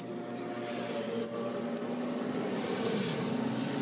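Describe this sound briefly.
A motor vehicle engine running.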